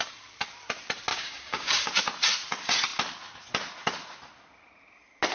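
Consumer fireworks going off: a rapid, irregular string of sharp pops and crackles that thins out about four seconds in, then one loud bang near the end.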